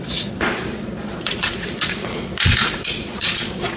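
Plastic printer parts being handled by hand: a scatter of light clicks and rattles, with a dull knock about two and a half seconds in as a part is set down.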